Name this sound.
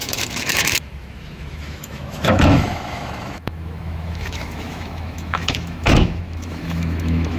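car door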